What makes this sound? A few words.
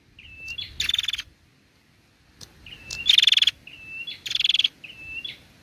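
prinia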